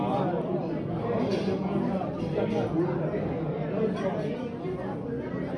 Soundscapes > Indoors
Genova Restaurant
The chaos in an italian restaurant, at prime time. Talking, guests ordering foot, new guests are arriving. "Buon giorno"